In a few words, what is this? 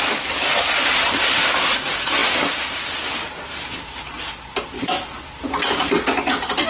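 sewing machine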